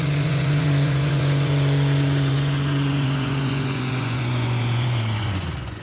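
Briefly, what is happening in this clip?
Diesel engine of a White pulling tractor running loud and flat out under load as it drags the pulling sled, one steady hard note held for most of the pull.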